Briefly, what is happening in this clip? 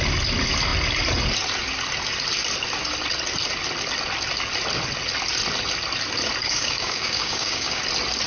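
Small tabletop waterfall fountain running: a thin stream of water falling and trickling into its basin, steady and quiet.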